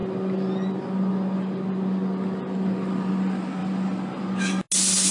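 Steady electric hum of stopped Comeng and Siemens suburban electric trains standing at the platform. About four and a half seconds in comes a short, loud hiss of air, the brakes releasing just before the trains depart.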